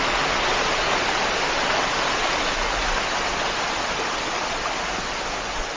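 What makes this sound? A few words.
waterfall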